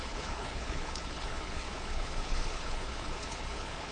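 Low steady hiss and room tone, with a faint computer-mouse click about a second in.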